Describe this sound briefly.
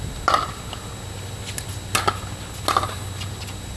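Pickleball rally: sharp pops of paddles striking the plastic ball, with bounces on the hard court.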